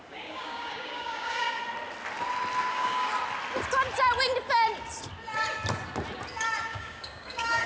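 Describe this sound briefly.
Indoor netball game: players calling out and spectators' voices echoing in a large sports hall, over sharp knocks of the ball bouncing and being caught.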